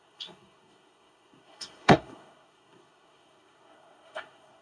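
A few sharp clicks and knocks from objects being handled and set down, the loudest a thump about two seconds in, over a faint steady hum.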